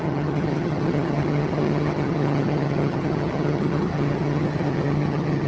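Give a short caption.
Cabin noise of a Tupolev Tu-134B-3 airliner in flight.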